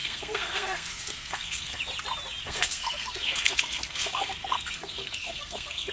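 A duckling peeping rapidly and without a break, many short high chirps, with short lower calls scattered among them.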